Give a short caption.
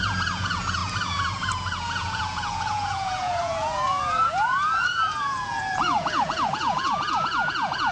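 Several emergency-vehicle sirens sounding at once from passing police cars and fire trucks: overlapping rising and falling wails.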